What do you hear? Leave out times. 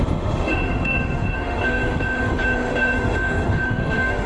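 Freight train rumbling away from a grade crossing.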